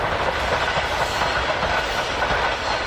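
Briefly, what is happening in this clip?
Long freight train of open gondola wagons rolling past, its wheels clattering steadily over the rail joints.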